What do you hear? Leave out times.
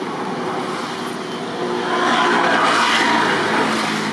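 A steady rumble of motor traffic, with one vehicle passing by.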